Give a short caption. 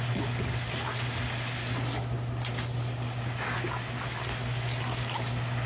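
Water spray from a hose hissing steadily as it hits the grass and a dog, with a few short sharp splashes or snaps as the dog bites at the stream.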